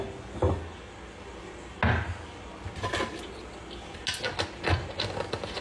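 Glass syrup bottles, a pour spout and caps handled on a stone countertop: a loud knock about two seconds in, then a quick run of light clicks and taps.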